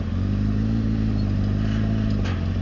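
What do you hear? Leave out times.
Honda Fireblade's inline-four engine running at low revs as the bike creeps along, its pitch rising and falling gently a few times.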